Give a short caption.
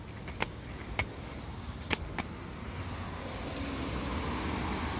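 Road traffic: a car passing on the street.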